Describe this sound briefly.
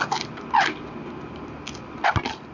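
Basketball dribbled on an asphalt court, its bounces coming as sharp thuds at irregular intervals. Between the bounces, sneakers scuff and scrape on the asphalt.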